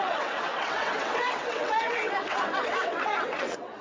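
Comedy club audience reacting to a joke: many voices talking and laughing over each other, cutting off suddenly near the end.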